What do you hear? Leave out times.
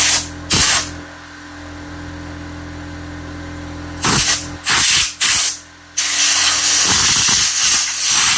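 Compressed-air blow gun blasting dirt and dust out of a chainsaw, in bursts.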